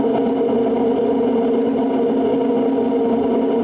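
Steady drone of the Quest Kodiak 100's single Pratt & Whitney PT6A turboprop and propeller at cruise power, heard as an even hum of several steady tones.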